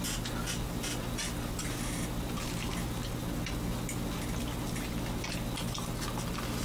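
People chewing buttered-toast sandwiches with lettuce, egg and ham, heard close up: scattered soft crunches and mouth clicks over a low steady hum.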